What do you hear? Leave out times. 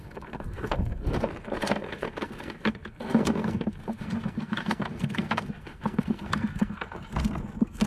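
Irregular pattering and splashing of water and live mullet flapping as a cast net is emptied into a plastic bucket.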